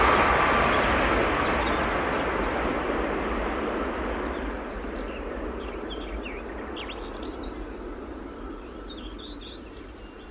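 Rumble of a DB ICE 1 (class 401) high-speed train dying away steadily after it has passed, with a faint whine early on. Birds chirp over it from about two and a half seconds in.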